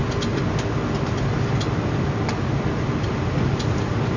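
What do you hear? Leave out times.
Steady airliner cabin noise inside an Airbus A330-300 taxiing after landing: an even hum and rush with a constant low drone and a higher steady tone, broken by occasional faint ticks from the cabin.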